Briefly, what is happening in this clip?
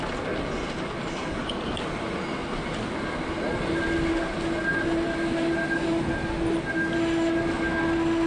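Steady rumbling vehicle noise on a city street.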